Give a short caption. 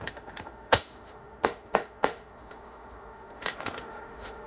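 A tarot deck handled by hand.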